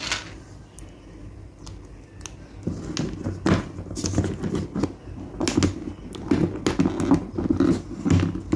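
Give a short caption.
LEGO Technic plastic frames and connector pins from a Spike Prime set being handled and pushed together: a string of sharp plastic clicks and rattles.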